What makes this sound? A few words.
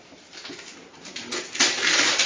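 wrapping paper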